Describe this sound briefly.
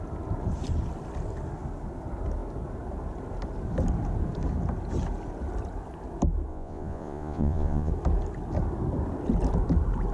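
Wind buffeting the microphone of a camera mounted on a sea kayak, a gusting low rumble, with water slapping against the hull in scattered sharp clicks.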